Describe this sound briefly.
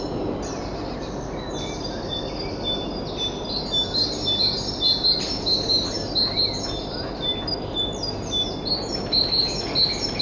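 Small songbirds chirping.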